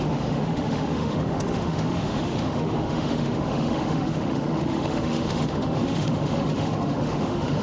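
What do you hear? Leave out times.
Heavy rain beating on the windshield and roof of a moving car, heard from inside, over steady road noise. The noise is loud and unbroken, with scattered drop hits.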